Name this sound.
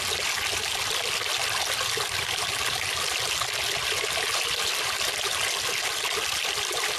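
weir water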